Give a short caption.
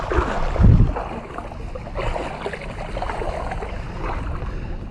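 Water splashing and sloshing with irregular rustling.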